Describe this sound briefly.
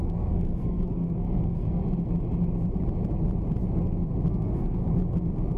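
Steady low rumble of a car driving in traffic: engine and road noise heard inside the cabin through a dashcam microphone.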